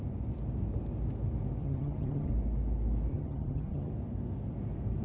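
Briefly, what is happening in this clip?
Lorry engine and tyre noise heard from inside the cab at motorway speed.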